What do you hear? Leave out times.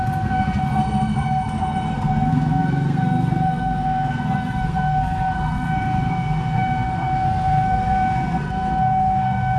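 Railway level crossing warning alarm sounding one steady, unbroken high tone, the signal that a train is coming and the crossing is closing. Under it is the low rumble of motorbike and car engines at the crossing.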